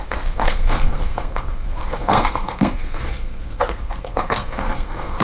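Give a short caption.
A small paperboard blind box being pried open by hand: cardboard flaps scraping and rustling, with scattered sharp clicks as the tabs pop free.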